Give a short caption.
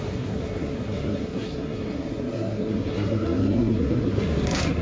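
Interior drive noise of an Autosan SanCity 9LE city bus: its Cummins ISBe diesel engine and Allison automatic drivetrain drone steadily with road rumble, growing louder and easing off several times as the bus pulls away and slows.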